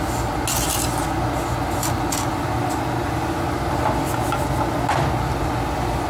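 Wooden spoon stirring and scraping dry granulated sugar in an aluminium pot, making scattered light scrapes and clicks, with one sharp knock about four and a half seconds in, over a steady low background hum.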